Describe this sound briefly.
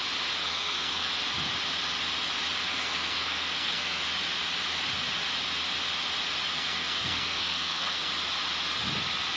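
Cessna 152 cabin noise in cruise flight: an even, steady hiss from the running engine and the airflow.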